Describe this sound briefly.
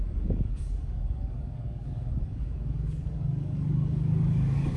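A vehicle engine running at a steady idle.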